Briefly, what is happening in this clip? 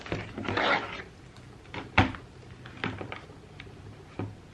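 Scattered knocks, clicks and rustles of things being handled.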